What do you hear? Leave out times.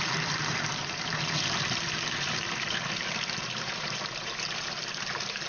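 Water from a water heater's drain valve, pushed by mains pressure, gushing out of a garden hose into a plastic bucket and flushing loose sediment from the bottom of the tank.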